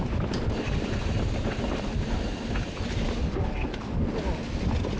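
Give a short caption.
Wind buffeting the microphone over the low rumble of a mountain bike rolling over a rough dirt trail, with scattered clicks and rattles from the bike.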